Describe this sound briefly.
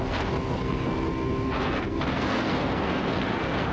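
Motorcycle engine running steadily at cruising speed, with heavy wind noise on the microphone.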